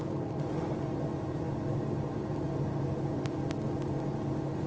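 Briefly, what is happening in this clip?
A steady low mechanical hum, unchanging throughout.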